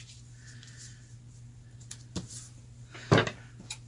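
Light handling of fabric and an index card on a wooden tabletop: a few faint taps, then one sharper knock about three seconds in, over a low steady hum.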